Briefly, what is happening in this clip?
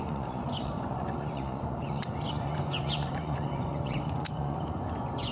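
Small birds chirping, with many short high chip notes in loose clusters over a steady outdoor hiss. A few sharp clicks are scattered through it.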